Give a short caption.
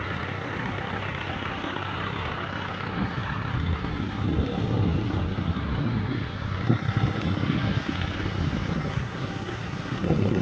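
Tümosan 8095 tractor's diesel engine running steadily, driving an irrigation pump through a large hose, with a few irregular low rumbling surges.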